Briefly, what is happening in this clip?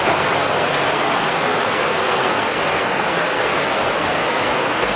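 Steady chorus of crickets, a high pulsing trill, over an even background hiss.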